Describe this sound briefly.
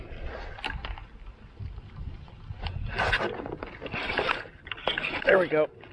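Handling sounds from fishing out of a kayak: scattered clicks and knocks from the rod, reel and gear against the hull, with a few louder scuffing bursts, over a faint steady outdoor background.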